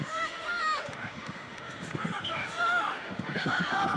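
Many young children shouting and calling out at once on an outdoor pitch, their high-pitched voices rising and falling and overlapping, with adult voices among them.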